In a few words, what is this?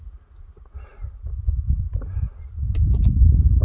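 wind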